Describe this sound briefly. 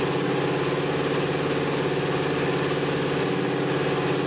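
A twin-turbocharged 428 Windsor small-block Ford V8 runs on an engine dyno, holding steady around 2,000 rpm.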